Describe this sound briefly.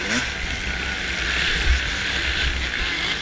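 Onboard sound of a 2005 Suzuki RM250's 250 cc two-stroke single-cylinder engine racing on a dirt track. It revs up and drops back over and over as the rider twists the throttle and changes gear, with a few sharp thumps.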